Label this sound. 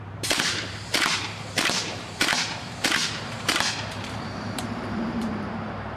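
air gun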